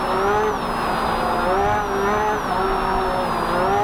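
UTV engine heard from inside the cab while driving on a dirt track. Its revs fall and pick up again about three times, over steady rough tyre and terrain noise.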